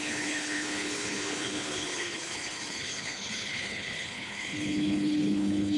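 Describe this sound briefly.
Machinery running steadily, a continuous hissing mechanical noise over a low two-tone hum.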